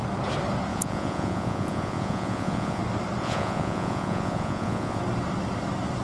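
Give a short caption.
Diesel truck engines running steadily.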